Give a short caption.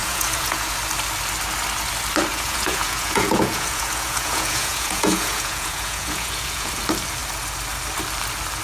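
Diced pork and onions sizzling steadily in hot oil in a pan, browning while being stirred with a plastic slotted spatula. About a dozen sharp clicks and knocks, scattered and irregular, come from the spatula against the pan.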